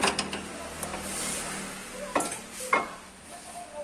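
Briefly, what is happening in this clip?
Brake caliper and hand tools clinking and knocking metal on metal while a brake pad is being changed.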